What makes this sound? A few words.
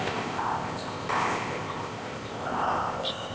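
badminton racket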